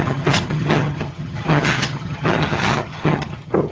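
A run of irregular thumps and clanks, the clatter of coal tubs being pushed along rails in a pit yard, ending with two sharp knocks on a door near the end.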